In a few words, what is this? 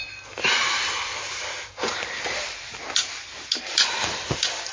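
cable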